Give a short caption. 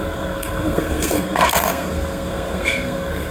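Thin copper wire coil being handled and fitted against a ceramic mug.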